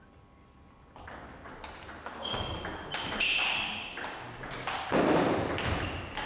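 Table tennis rally: the ball clicks quickly back and forth off the bats and the table, getting louder, with short high squeaks of shoes on the hall floor. A louder noisy burst cuts in about two thirds of the way through.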